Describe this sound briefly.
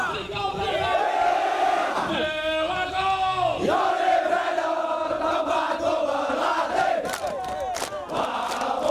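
A large group of soldiers chanting and shouting a battalion yell in unison, loud voices rising and falling in a sung cadence with brief breaks.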